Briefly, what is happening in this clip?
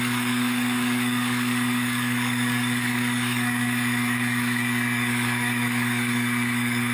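Electric motor and propeller of an E-flite T-34 Mentor RC plane in flight, heard from a camera mounted on the plane.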